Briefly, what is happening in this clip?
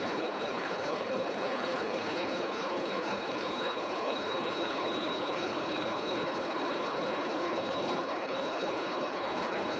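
Jet airliner engines running steadily: a loud, even rushing noise with a thin high whine.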